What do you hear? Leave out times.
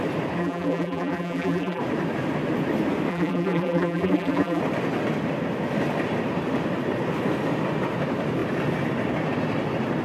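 Norfolk Southern freight train of empty woodchip hopper cars rolling past at steady speed: a continuous rolling noise of steel wheels on rail.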